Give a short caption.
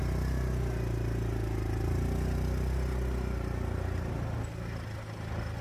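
Axis 700 UTV engine running hard under heavy load in low range, pulling a trailer of about 1,200 pounds of oak logs up a steep hill. The engine note is steady, with a few brief dips and surges in level as the load and throttle change.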